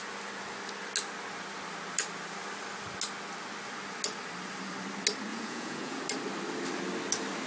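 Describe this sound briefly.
Relays on a Raspberry Pi GPIO-controlled relay card clicking as they switch under a test script.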